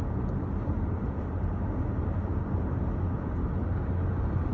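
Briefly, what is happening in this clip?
Steady road noise inside a car cruising at freeway speed: a low, even rumble of tyres and engine.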